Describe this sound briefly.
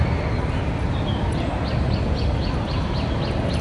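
Outdoor ambience: a steady low rumble of wind on the microphone, with scattered light clicks.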